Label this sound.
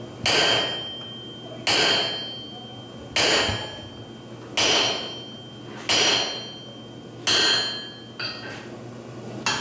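sledgehammer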